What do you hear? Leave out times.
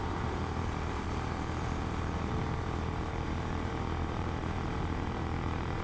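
Royal Enfield Bullet 350's single-cylinder engine running steadily at about 120 km/h, heard from on the bike with heavy wind rushing over the microphone.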